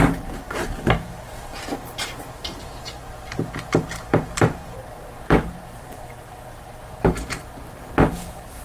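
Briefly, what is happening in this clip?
Plastic case of a Fluke 88 multimeter being handled and pressed shut: scattered light clicks and knocks.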